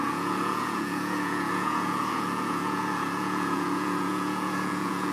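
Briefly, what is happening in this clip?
Small off-road vehicle engine running under load while climbing a rough dirt track, the revs rising and easing off a few times with the throttle.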